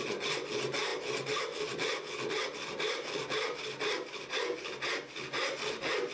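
Hand saw cutting into the end grain of a wooden board in short, even strokes, about four a second: the start of a dovetail pin cut, made just beside the marked line on the waste side.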